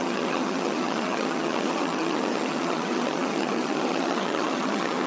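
Fast mountain stream of white water spilling over a weir and rocks: steady, even rushing.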